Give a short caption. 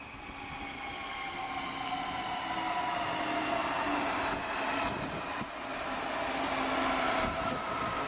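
Munich S-Bahn electric multiple unit pulling into the platform and braking: its traction motors give a whine of several tones that fall slowly in pitch as it slows, over the rumble of wheels on rail.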